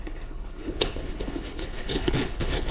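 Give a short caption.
A small cardboard shipping box being cut and forced open.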